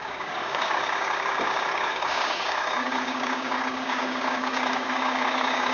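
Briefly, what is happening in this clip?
Volvo semi-truck running as it moves off.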